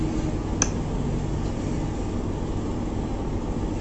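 Steady low background hum of room noise, with a single faint click about a second in.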